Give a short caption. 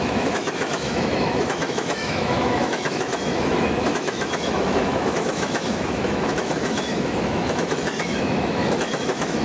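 Covered hopper cars of a freight train rolling past close by: a steady rumble of steel wheels on rail, with the wheels clacking at a regular beat.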